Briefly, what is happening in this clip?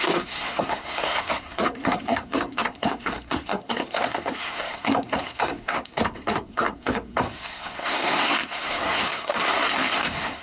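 Clear plastic wrapping crinkling and tearing as it is cut and pulled open by hand.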